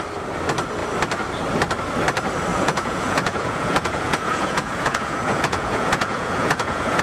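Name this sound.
steam train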